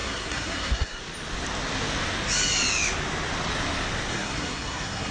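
Street traffic running steadily, with a car passing close, and a crow cawing once about two and a half seconds in.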